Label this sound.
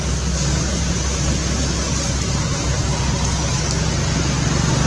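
engine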